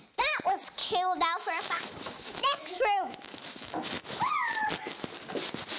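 Young girls squealing and laughing in high, swooping voices while jumping on a bed, with bumps and rustles as the phone is jostled against them.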